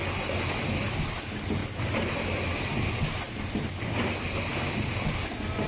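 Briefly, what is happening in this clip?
Yawei YW-L6S six-cavity full-electric PET blow moulding machine running in production, a steady mechanical noise with clicks and knocks from the moving mechanism.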